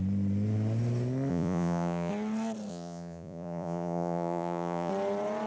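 Classic Datsun Z coupe accelerating hard: its engine pitch climbs, drops at an upshift about two and a half seconds in, then climbs again through the next gear.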